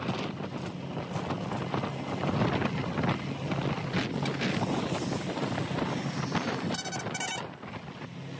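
A motor vehicle running steadily along a road, with wind buffeting the microphone. Near the end there is a brief high, two-part tone.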